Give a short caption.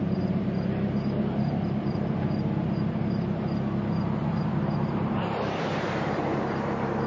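Car engines running on a race circuit. Two cars pass in short noisy swells.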